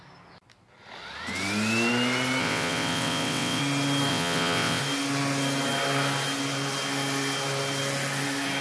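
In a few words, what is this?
orbital sander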